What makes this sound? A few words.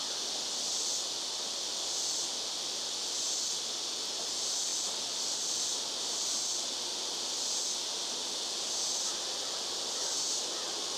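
insects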